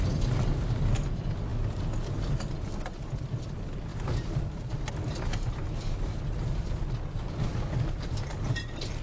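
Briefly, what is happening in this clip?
Hummer 4x4 driving over a rough, snowy trail, heard from inside the cab: a steady low engine and drivetrain rumble with scattered knocks and rattles as it rides over the ruts.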